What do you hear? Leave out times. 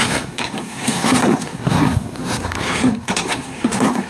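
A small sheet-metal camping stove and its metal chimney pipe being handled: irregular clanks, knocks and scrapes of thin metal.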